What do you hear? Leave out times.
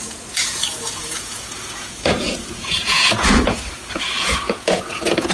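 Metal tongs clicking and knocking against a nonstick skillet as marinated boneless chicken thighs are laid in, in several irregular clicks, with a light sizzle as the meat starts to sear in the hot pan.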